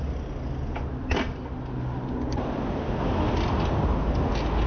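City street traffic, with a motor vehicle's engine running close by, heard from a moving bicycle. There are two sharp clicks between one and one and a half seconds in. A rushing noise from riding grows louder after about three seconds.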